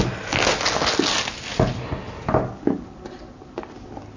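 Thin plastic shrink wrap crinkling as it is pulled off a smartphone's cardboard box over the first couple of seconds, then a few soft taps as the box is handled.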